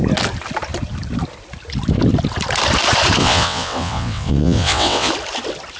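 Wind buffeting the microphone on a boat at sea, with water washing against the hull and a few sharp knocks.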